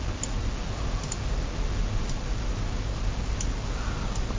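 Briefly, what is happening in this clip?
Computer mouse clicking.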